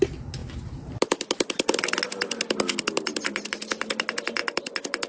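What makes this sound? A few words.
mortar and pestle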